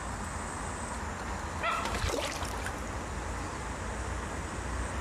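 Water splashing and trickling as a hooked crucian carp is brought to a landing net at the pond's surface, with a brief louder splash about two seconds in, over steady background noise.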